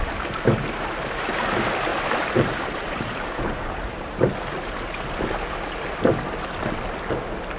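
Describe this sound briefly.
Wind and water ambience on an open shore.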